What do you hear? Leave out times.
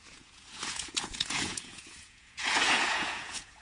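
Cast net rustling and clicking as it is handled and swung.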